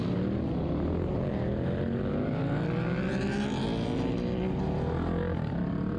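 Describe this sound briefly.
Several motorcycle engines running as a group rides off together, their pitch repeatedly climbing and dropping as they accelerate and shift up through the gears.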